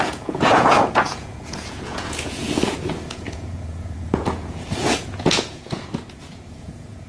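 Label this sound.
book pages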